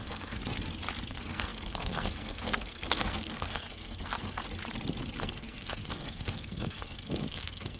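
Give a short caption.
Wind and road noise picked up by a rear-facing Cycliq camera mounted on a moving bicycle.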